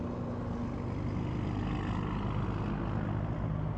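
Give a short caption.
A motor vehicle passing over a steady low engine hum.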